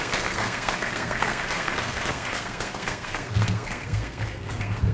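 Audience applauding: a dense patter of many hand claps that thins out toward the end. A few low thumps sound in the last couple of seconds.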